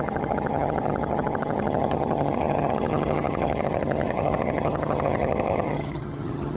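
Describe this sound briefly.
Two-stroke chainsaw revved up and down repeatedly, held at speed between revs while cutting into the limb.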